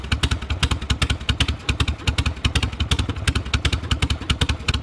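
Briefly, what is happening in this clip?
Harley-Davidson V-twin motorcycle engine running at idle, an even beat of exhaust pulses.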